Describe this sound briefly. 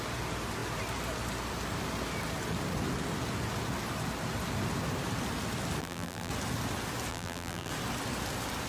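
Heavy rain falling steadily on a street, a continuous hiss, with one brief sharp click late on.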